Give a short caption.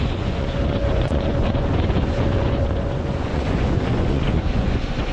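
Fishing boat running at speed on open water: a steady engine drone under heavy wind buffeting the microphone and the rush of the wake.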